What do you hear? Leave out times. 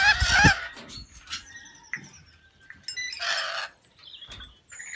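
Rainbow lorikeets and a lory screeching and chattering: a steady stream of short, high-pitched squawks and chirps.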